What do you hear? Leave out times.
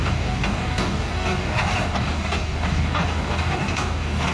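JCB crawler excavator's diesel engine running steadily with a low hum.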